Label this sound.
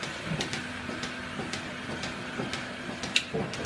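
milking machine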